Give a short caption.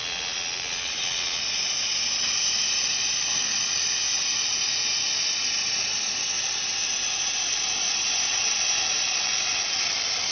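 A high-power laser welding machine running during pillow plate welding.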